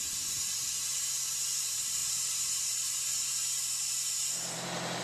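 Loud steady hiss of compressed air venting from a heavy military truck's air system. Near the end a low, steady droning tone with overtones joins the hiss.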